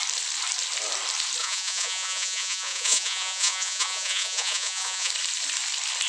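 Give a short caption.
Red chillies dropped into hot oil in a stainless steel wok, setting off a sudden, loud sizzle that carries on steadily as they fry. A metal spatula clinks and scrapes against the wok now and then.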